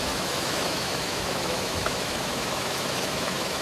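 Steady outdoor noise, an even hiss without distinct events.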